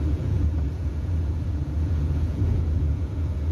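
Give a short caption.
Steady low rumble of road and engine noise inside the cabin of a car driving at highway speed.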